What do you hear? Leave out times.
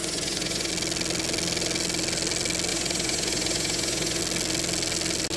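Film projector running: a steady, fast mechanical clatter with a hum.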